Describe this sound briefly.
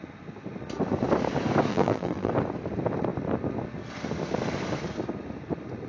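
Tractor-mounted almond tree shaker with an umbrella catching frame running, with two shaking bursts.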